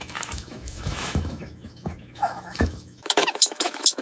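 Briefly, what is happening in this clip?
Scissors snipping through packing tape and the cardboard of a parcel.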